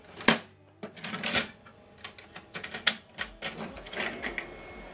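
Plastic clatter of an HP Color LaserJet Pro MFP 4302dw being handled: a sharp snap about half a second in as the front door shuts, then a run of clicks and knocks as the fold-down paper tray is opened.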